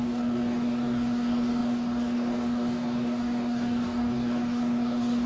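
Steady hum with a faint hiss under it: the room tone of the recording.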